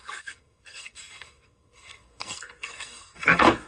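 A wooden strip of frame moulding being handled and turned over, with faint rubs and taps, then set down on the table saw's metal top with a knock and slide about three and a half seconds in. The saw is not running.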